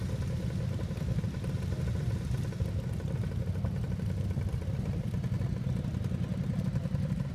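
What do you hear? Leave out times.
Several classic motorcycle engines idling together in a queue, a steady low rumble.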